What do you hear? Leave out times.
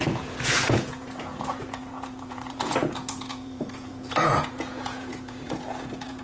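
Hard plastic halves of a power-supply brick's split case and hand tools clacking and knocking on a workbench as the case is pulled apart and set down, a string of irregular sharp knocks. A faint steady hum runs underneath.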